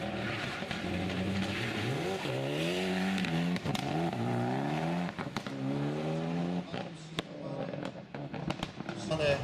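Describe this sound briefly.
Syrena Meluzyna R Proto rally car engine revving hard as the car accelerates away, its pitch climbing and dropping several times in quick succession with each upshift.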